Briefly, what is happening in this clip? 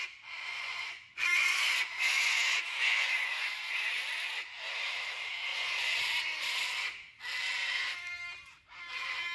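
A flock of sulphur-crested cockatoos screeching harshly in alarm, mobbing a monitor lizard near their nest tree. It opens with a few short calls and a brief lull.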